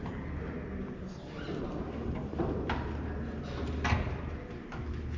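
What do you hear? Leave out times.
Large hangar room tone: a low steady hum with faint voices, and scattered knocks and thuds.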